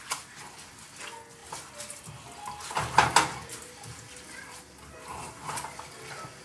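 Spoon stirring and scraping rice and tomato sauce in a nonstick frying pan, with scattered faint clicks and a louder clatter about two and a half seconds in.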